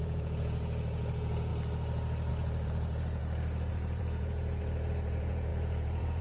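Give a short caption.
The diesel generator engine of a JCB LT9 lighting tower running at a steady speed, an even low hum with no change in pace.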